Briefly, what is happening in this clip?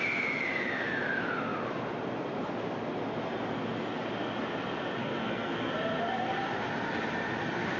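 JR 313 series electric multiple unit pulling out and gathering speed past the platform, with a steady rumble of wheels on rail.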